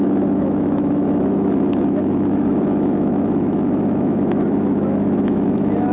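Boat engine running steadily under way: a loud, even drone that holds without change, with a few faint ticks over it.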